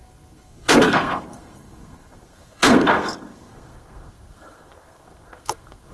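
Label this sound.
shotgun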